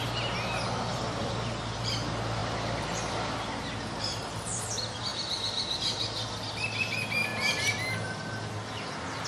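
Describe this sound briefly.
Steady patter of light rain on leaves and pavement, with birds chirping.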